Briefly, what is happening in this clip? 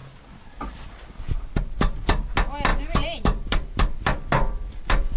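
Hammer striking steel, tapping a locking ring onto a tractor's three-point lift shaft.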